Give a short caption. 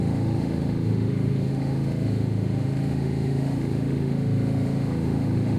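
The engine of a motorized outrigger boat (bangka) running steadily under way, holding an even pitch with no change in speed.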